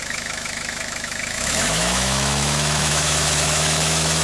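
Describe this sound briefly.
Toyota Hiace van engine idling.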